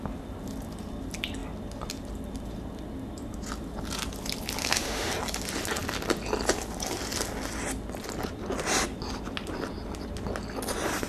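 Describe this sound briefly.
Close-miked eating of a lettuce wrap of marinated bulgogi beef and rice: irregular crunches of the fresh lettuce and wet chewing clicks, thickest about a quarter to half way through.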